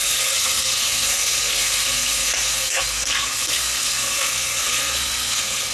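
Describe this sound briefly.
Sliced onions and tomatoes sizzling in oil in a steel wok, with a metal spoon clinking and scraping against the pan many times as it stirs.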